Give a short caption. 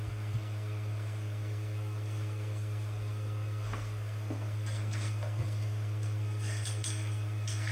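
Steady low electrical hum of bench equipment.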